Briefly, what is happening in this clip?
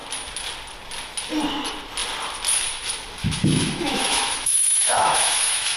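Heavy steel chain links jangling and clinking as the chain is carried over a shoulder, in a run of quick metallic clicks.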